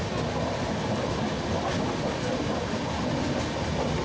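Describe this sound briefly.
Two Indian Railways express trains running at speed on adjacent tracks: a steady rushing rumble from the coaches, with wheels clattering over rail joints throughout.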